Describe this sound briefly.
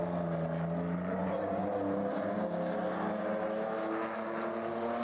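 V6 modified saloon race cars lapping a short oval, several engines running at once. Their pitch rises and falls as the cars accelerate out of the turns and ease into them.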